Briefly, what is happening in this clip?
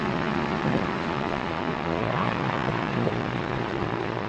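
BMW Z4 sDrive30i's turbocharged four-cylinder engine running steadily on the road, over a constant hiss of tyre and wind noise.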